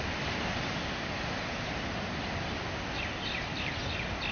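Ocean surf breaking on black lava rocks: a steady, heavy wash of churning water. A handful of short, high, falling chirps come about three and a half seconds in.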